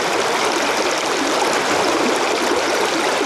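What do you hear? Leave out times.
Shallow river water running fast through a broken riffle, a steady rush with no pauses.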